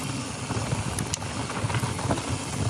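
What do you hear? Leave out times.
Mountain bike riding down a dry dirt trail: steady rumble of knobby tyres over dirt and loose stones, with a few sharp knocks and rattles from the bike over bumps.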